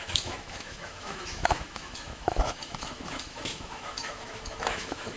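Two dogs scampering and scuffling on a tiled floor: scattered claw clicks and taps at irregular moments.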